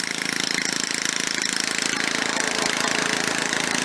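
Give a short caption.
Briggs & Stratton engine of a late-1960s Snapper rear-engine riding mower running steadily.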